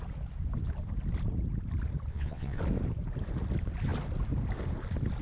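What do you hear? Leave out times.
Wind buffeting the microphone while a kayak moves on choppy water, with repeated small splashes and lapping of water against the hull.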